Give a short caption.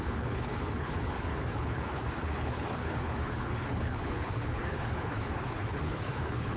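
Road and wind noise inside a car driving at motorway speed.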